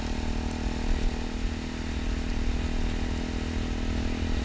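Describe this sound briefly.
Honda Monkey 125's single-cylinder four-stroke engine running steadily at cruising speed, heard from the rider's seat.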